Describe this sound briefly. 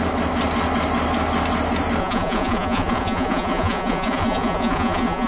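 Diesel-electric locomotive engine running at a steady low drone as it hauls a train of boxcars slowly through a yard during shunting, with rapid clicking and rattling from the wheels on the rails throughout.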